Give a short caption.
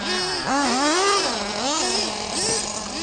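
Several radio-controlled cars' motors revving up and down in rapid, overlapping rises and falls as they race around a track, with a steady drone underneath.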